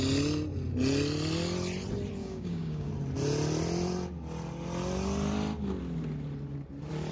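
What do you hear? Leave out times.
Car engine revved hard over and over.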